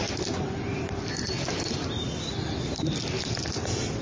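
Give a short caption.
Hand-cast fishing net being picked over by hand on the ground: light rustling of the mesh with scattered small clicks.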